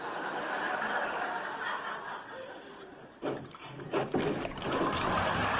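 Studio audience laughing, with a couple of knocks from a plastic water-cooler bottle being handled about three and a half seconds in, and water splashing from the tipped bottle onto the cooler near the end.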